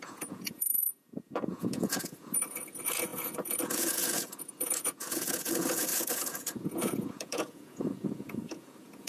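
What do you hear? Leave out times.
Loose steel nails and staples clinking, rattling and scraping against each other and against metal cans as they are stirred and handled, with many short clicks and a few brief high rings.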